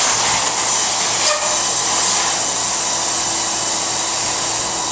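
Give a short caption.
Drum-style canister vacuum cleaner running steadily and loudly, its motor noise even, with a faint hum and a few brief knocks as the hose is moved.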